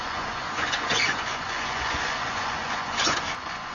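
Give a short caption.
A car engine running steadily, with a few faint clicks and knocks.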